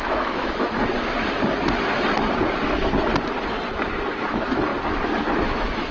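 Summer-toboggan sled running down a concrete trough track: a loud, steady rumbling scrape of the sled on the channel, with a few sharp clicks around the middle.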